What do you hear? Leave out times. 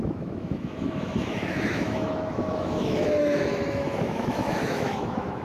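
A vehicle passing close by.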